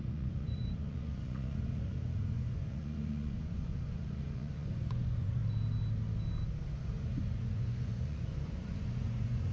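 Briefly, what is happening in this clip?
Outboard motor of a bass boat idling steadily at close range, a low even engine note with no change in speed.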